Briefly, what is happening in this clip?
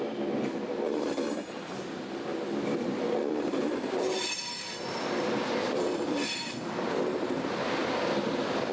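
TGV Lyria double-deck high-speed train pulling out of the station and rolling slowly past: a continuous rumble and clatter of wheels on rail, with high-pitched wheel squeal in places.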